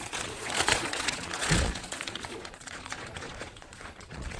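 Packaging being handled: irregular crinkling and rustling, with a dull knock a little under two seconds in.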